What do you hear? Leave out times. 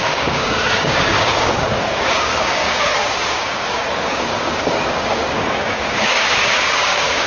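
Freight train of boxcars rolling past at close range: a steady rattle and rumble of the wagons, with scattered wheel clicks and knocks over the rail joints and faint wheel squeal.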